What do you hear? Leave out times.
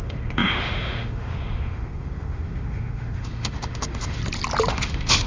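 Wind rumbling on the microphone, with light water sounds as a redfish is handled over the side of a kayak.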